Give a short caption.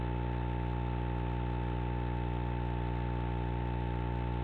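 Steady, loud electrical buzz from an analog FPV video link, made of several fixed tones.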